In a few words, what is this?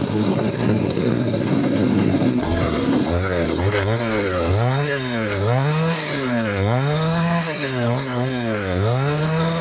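brush cutter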